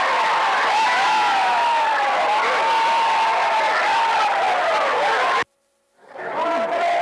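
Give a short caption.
Ballgame crowd noise: many voices chattering and calling out at once, with no clear words.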